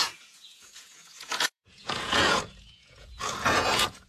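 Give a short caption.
Hand tools working wood, with birds singing throughout.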